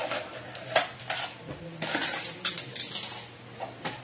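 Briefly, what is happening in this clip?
Ice cubes rattling and clinking in a disposable drink cup as it is handled: a run of irregular sharp clicks and clatters.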